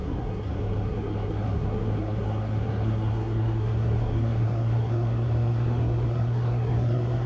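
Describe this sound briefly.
Motorcycle engine and exhaust with an aftermarket Akrapovic header on the stock muffler, heard while riding: a steady, loud engine note that climbs slowly.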